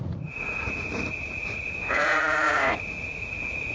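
A single farm-animal bleat, a little under a second long, about two seconds in. A thin, steady high-pitched tone runs beneath it.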